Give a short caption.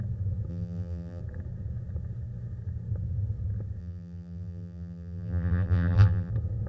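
Subaru Impreza's flat-four engine and tyre noise heard from inside the cabin as the car is driven hard on a wet track: a steady low rumble.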